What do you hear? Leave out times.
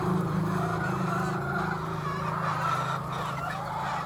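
A flock of white laying hens clucking and calling over one another without a break.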